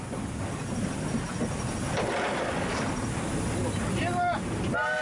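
Running noise inside the cab of an Л-class steam locomotive, a steady rumble and hiss; about a second before the end the locomotive's steam whistle sounds a steady, chord-like blast.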